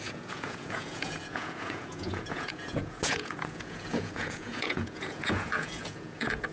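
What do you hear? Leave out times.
Dumeril's monitor lizard chewing a chick.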